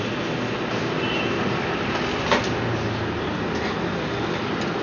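Steady low mechanical rumbling, with one sharp clink of metal about two and a half seconds in.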